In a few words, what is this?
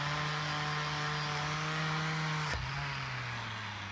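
wire brush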